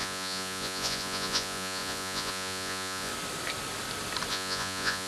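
Computer keyboard typing: light, scattered key clicks over a steady background hiss and a faint high steady hum.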